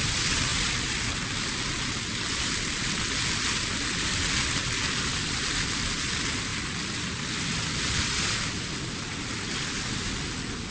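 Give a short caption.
Steady rushing hiss of the weather on a dome tent's flysheet, heard from inside the tent.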